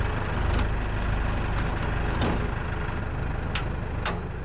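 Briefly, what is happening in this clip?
Tractor engine running steadily.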